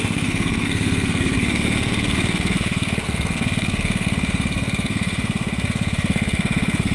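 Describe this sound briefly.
A 1956 Moto Guzzi Falcone's 500 cc horizontal single-cylinder engine runs steadily while the motorcycle is ridden along.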